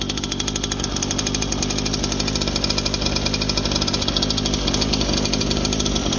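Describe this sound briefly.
49cc two-stroke mini dirt bike engine idling steadily through its sports exhaust.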